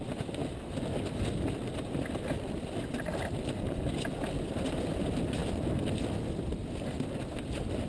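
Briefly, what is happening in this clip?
Wind buffeting the camera microphone and water rushing past the hull of a sailboat under way, with scattered light clicks and knocks from gear on deck.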